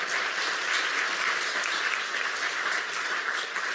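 Large audience applauding steadily, many hands clapping, easing slightly near the end.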